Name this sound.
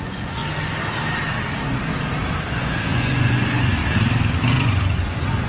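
traffic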